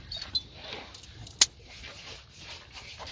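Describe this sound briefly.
Stirring stick scraping and knocking against a pot of thickening ugali, with scattered sharp clicks.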